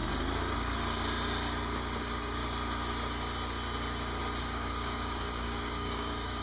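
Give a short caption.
Gasoline engine of a portable band sawmill idling.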